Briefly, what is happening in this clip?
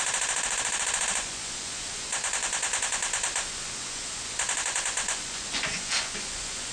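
Homemade metal detector's audio output ticking in an even run of clicks as an old pull tab is held near its search coil.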